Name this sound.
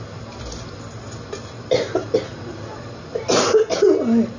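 bowl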